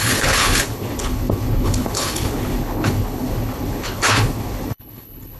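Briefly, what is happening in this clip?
Plastic courier mailer and bubble-wrap packaging crinkling, crumpling and tearing as a parcel is opened by hand.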